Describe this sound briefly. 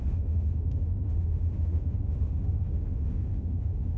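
Steady low rumble of a vehicle driving along a rough, dusty unpaved road, the noise even and unbroken.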